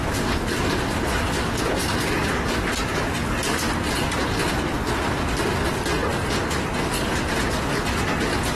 Seraing, Belgique - Rain and crows
In the abandoned coke plant, waiting in the tar and benzol section, while rain is falling. A lot of crows are calling and shouting. These birds love abandoned factories as it's very quiet, there's nobody.
Seraing, Belgium, 20 March 2017